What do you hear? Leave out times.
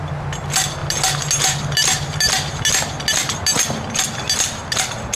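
Metal umbrella-stand spike with a built-in slide hammer, its top sleeve raised and slammed down again and again to drive it into hard-packed dirt.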